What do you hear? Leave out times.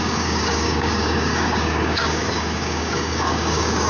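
Komatsu PC200-7 excavator's six-cylinder diesel engine running steadily as the machine tracks toward a truck's loading ramp.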